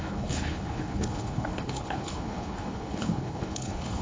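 Flat applicator brush spreading a thick green face mask across the cheek: scattered small clicks over a steady low background noise.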